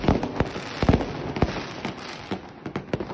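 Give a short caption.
Funke Supernaut 2 fireworks battery firing: a dense, continuous run of shot launches and crackling bangs, dipping briefly a few times before picking up again.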